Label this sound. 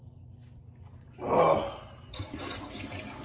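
toilet flush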